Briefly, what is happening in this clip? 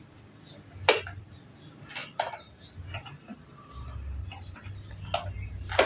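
Irregular, faint clicks and knocks of a screwdriver driving a screw into the metal leg of a plastic baby high chair.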